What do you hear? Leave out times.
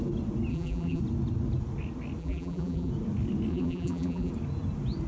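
Small birds calling in short repeated notes.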